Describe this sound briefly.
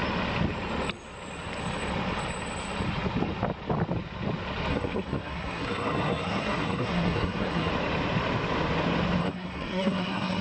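Steady city street noise heard while riding a bicycle: a continuous rush of traffic and wind, with a low engine hum coming and going.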